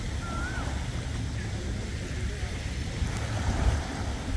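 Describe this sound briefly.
Steady low rumble of wind buffeting the microphone over sea noise.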